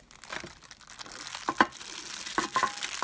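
Clear plastic wrapping crinkling and rustling as a stainless steel hip flask is pulled out of it. There are a few short sharp clicks and knocks between about one and a half and three seconds in.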